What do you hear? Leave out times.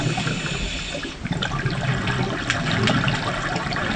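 Underwater sound from a camera submerged in a pool.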